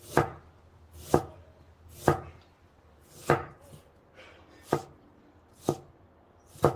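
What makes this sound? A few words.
knife chopping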